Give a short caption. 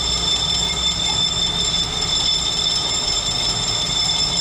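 Metal lathe turning an atta chakki (flour mill) bearing cup, the cutting tool taking a continuous cut with a steady high-pitched squeal that pulses quickly in loudness over the noise of the spinning machine.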